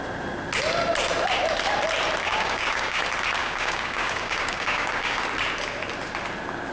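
A small crowd of spectators clapping, starting about half a second in, strongest for the next few seconds and thinning out near the end.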